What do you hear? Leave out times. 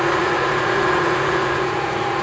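Heritage single-deck bus's diesel engine running under way, heard from inside the passenger saloon as a steady engine note.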